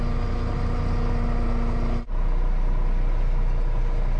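Concrete mixer truck's diesel engine running steadily, heard from inside the cab. The sound drops out for an instant about two seconds in, then the same low hum carries on.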